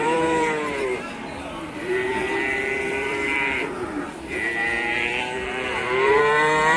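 Cattle mooing: several long, pitched calls one after another, partly overlapping, with the loudest call near the end.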